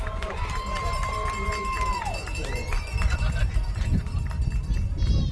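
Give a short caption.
Spectators at a youth football game shouting and cheering together, several voices overlapping.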